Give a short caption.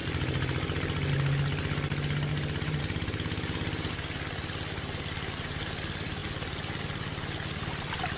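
Miniature belt-driven water pump, powered by a small electric motor, running steadily as it pumps water.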